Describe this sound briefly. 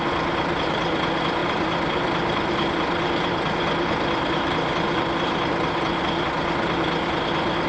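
Heavy-haulage truck diesel engines running at a steady drone.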